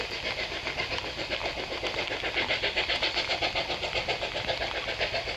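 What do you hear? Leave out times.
Small steam locomotive working towards the listener, its rhythmic exhaust chuffs growing louder as it approaches.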